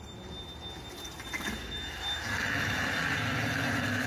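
STILL RX60 electric forklift driving and turning on a concrete floor. A thin steady high tone runs until about halfway, then the truck's running sound grows louder with a low hum and a higher whine.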